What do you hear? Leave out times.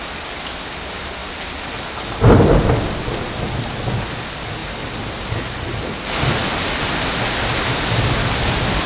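Rain falling steadily.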